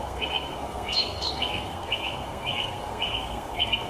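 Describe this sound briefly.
Outdoor nature ambience.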